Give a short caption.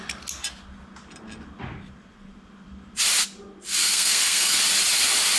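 Compressed air hissing from an air nozzle pressed to the inlet of an old air pressure gauge to test whether its needle still moves. It comes in four bursts.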